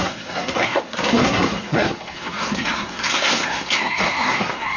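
Rustling and clatter of household junk and clothes being sorted by hand and stuffed into plastic rubbish sacks. A thin held tone comes in about four seconds in and lasts about a second.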